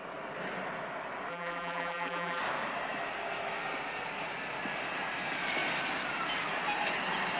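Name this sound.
vehicle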